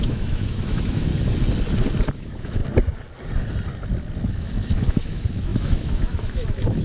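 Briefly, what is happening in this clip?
A mountain bike ridden fast down a dirt singletrack, heard through the rider's action camera: wind buffeting the microphone, tyres on dirt, and the bike's chain and frame rattling and knocking over bumps.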